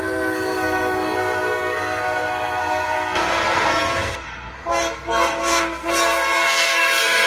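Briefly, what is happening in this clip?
Diesel freight locomotive air horns sounding over the low rumble of a passing train: a short blast.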